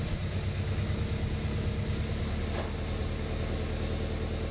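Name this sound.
car engine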